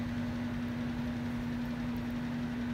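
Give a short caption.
A steady low hum runs throughout. Over it come faint, scattered light clinks and rustles of thin metal jewelry chains being handled and untangled by hand.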